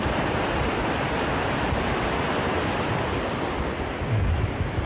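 Steady rush of river water flowing through a rocky gorge, with wind gusting on the microphone.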